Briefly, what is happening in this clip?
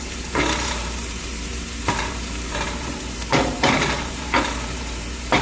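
Chopped onions and green onions sizzling in oil in a stainless steel skillet as a wooden spoon stirs them. About eight short scrapes and taps of the spoon on the pan cut through the steady sizzle.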